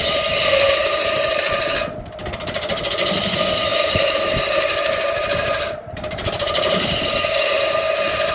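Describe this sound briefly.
Wood lathe turning a large log while a hand-held gouge cuts into the spinning wood, tearing off shavings: a steady hum with scraping.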